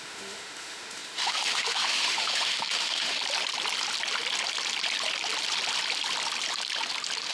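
Water pouring and splashing from temple water spouts, a dense splattering rush that starts abruptly about one and a half seconds in after a fainter hiss.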